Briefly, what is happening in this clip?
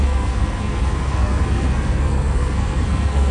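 Heavy diesel engine of earth-moving machinery running continuously with a deep, low rumble that swells and eases a little over time.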